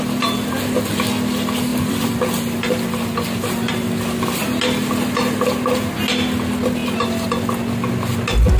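Wooden spatula stirring and scraping onions, cashews and ginger garlic paste around the base of an aluminium pressure cooker, with irregular scrapes and taps against the metal and a light sizzle of frying in ghee.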